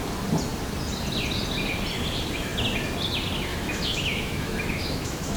Naujasodis, Lithuania, gurgling at excrement tank
excrement tank buried in ground - passing by I heard some strange gurgling and so it is:)